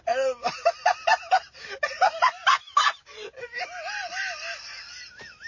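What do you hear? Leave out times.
A man laughing uncontrollably: rapid bursts of loud laughter, breaking into a high, quavering wheeze of a laugh.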